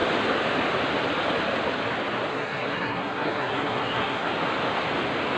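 Water rushing steadily over a concrete weir and sluice gate, a constant even roar of falling water.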